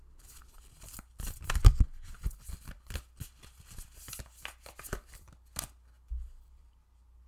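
A deck of cards being shuffled by hand: a quick run of irregular crisp snaps and slaps, with a heavier knock about one and a half seconds in. The shuffling stops near the end.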